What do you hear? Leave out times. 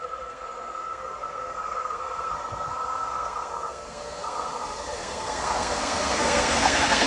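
PKP Intercity ED250 Pendolino electric high-speed train passing at speed. A steady high hum comes first as it nears.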